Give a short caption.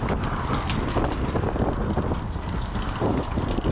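Wind buffeting the microphone of a camera on a moving bicycle: a steady, heavy rumble with no clear engine note.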